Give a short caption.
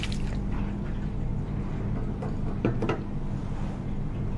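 Soil suspended in Ringer's solution sloshing inside a capped 50 ml plastic centrifuge tube shaken hard by hand.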